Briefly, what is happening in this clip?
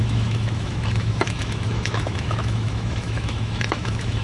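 Wood campfire crackling, with a few sharp pops and the knock of split sticks being laid on the fire.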